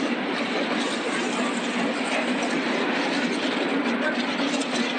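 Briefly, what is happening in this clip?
Tortilla-chip production line machinery running: a steady, loud mechanical noise with a constant low hum and no breaks.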